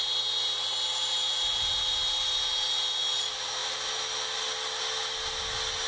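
DeWalt DW660 spindle on a Shapeoko 2 CNC router running at speed, its straight-flute carbide end mill cutting the final pass through thin wood and into the spoil board. It makes a steady high whine, and some of the higher tones drop out about three and a half seconds in.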